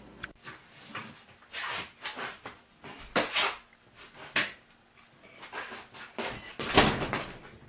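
Lidded stainless steel roasting pot being handled: a run of irregular metal clunks and knocks, the loudest about six and a half seconds in.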